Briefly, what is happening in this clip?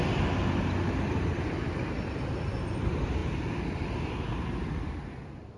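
Road traffic passing.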